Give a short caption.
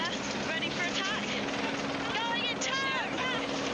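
On-the-water race ambience: steady wind and water noise under a low, steady engine hum, with short voice calls at intervals.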